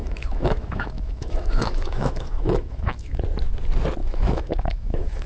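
Mouthfuls of powdery ice dusted with matcha powder being bitten and chewed, a string of irregular sharp crunches. The loudest come a little past halfway and again near the end.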